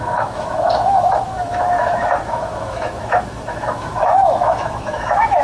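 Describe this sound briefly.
Tinny sound playing from a tablet's small speaker.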